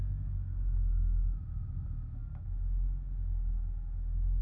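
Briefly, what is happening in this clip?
Steady low rumble of road noise as a vehicle drives along a dirt and gravel road: tyres on the rough surface and wind buffeting a camera mounted low on the front bumper. A faint wavering whine sits above the rumble.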